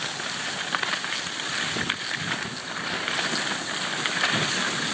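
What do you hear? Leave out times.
Skis sliding and scraping over packed snow on a downhill run: a steady hiss with a few faint crackles.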